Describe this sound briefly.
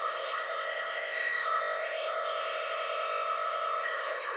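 Federal Signal electromechanical fire siren sounding the attack signal.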